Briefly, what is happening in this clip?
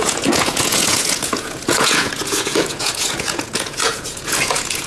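Plastic shrink wrap and foil trading-card packs crinkling and tearing in irregular bursts as boxes are unwrapped and packs ripped open.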